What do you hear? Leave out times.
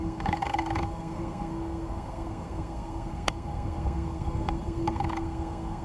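Creaking and whirring handling noise from the camera rig as it pans and zooms: about six short bursts, a few sharp clicks, over a steady low hum and rumble.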